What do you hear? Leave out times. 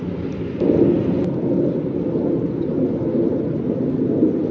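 Wind rumbling on the microphone.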